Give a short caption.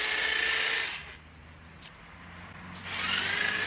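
Small corded electric chainsaw run in about ten short bursts while cutting weeds and leafy branches. Each burst starts with a rising whine as the motor spins up.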